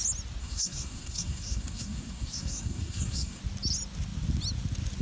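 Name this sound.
baby bird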